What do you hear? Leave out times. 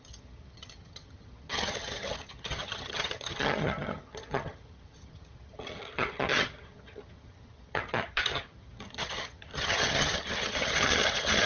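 Vintage Meccano parts being handled: metal strips and small parts clinking and tapping against each other and the bench.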